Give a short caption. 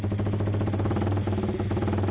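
Yamaha R15 V3's single-cylinder engine running at idle through an aftermarket AR Austin slip-on exhaust, a steady loud note, with a few short sharp bursts over it.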